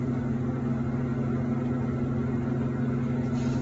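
A steady low hum with a couple of fixed pitches and no other clear sound, with a faint brief hiss near the end.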